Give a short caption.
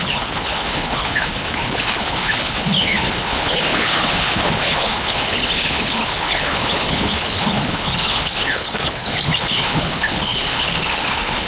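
An elephant wading through a shallow river, water splashing around its legs, with birds calling.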